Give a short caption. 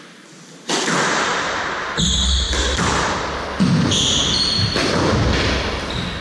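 Squash rally.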